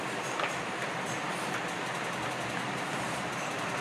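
Steady rushing background noise with a faint low hum, even throughout with no distinct knocks or clicks.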